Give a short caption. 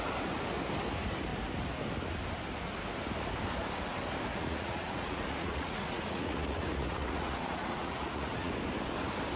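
Gulf of Mexico surf breaking on the beach.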